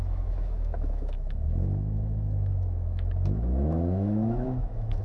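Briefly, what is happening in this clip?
Mercedes-Benz SLK R170 engine with an aftermarket exhaust, heard from inside the cabin while pulling away at low speed. The revs climb and fall back several times as the automatic gearbox changes up.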